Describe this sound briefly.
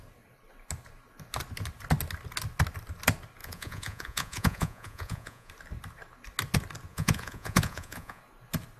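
Typing on a computer keyboard: quick runs of keystrokes broken by short pauses.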